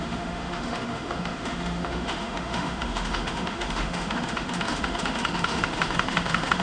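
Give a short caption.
Straight-stitch sewing machine stitching through cotton fabric.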